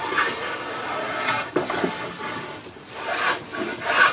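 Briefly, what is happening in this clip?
Hand plane chamfering the edges of a square wooden post, each stroke a scraping swish as the blade shaves off wood.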